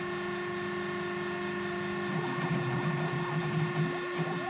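Dremel rotary tool spinning with a steady high whine as the spindle of a DIY Solsylva CNC router cutting foam board, over the hum of the stepper motors driving the axes. The stepper sound changes a little over two seconds in as the machine's moves change.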